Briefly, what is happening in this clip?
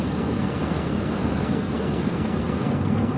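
Cummins ISM inline-six diesel and Allison automatic transmission of an MCI D4500CL coach running under way, heard from inside the bus.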